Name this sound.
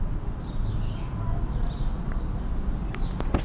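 outdoor ambience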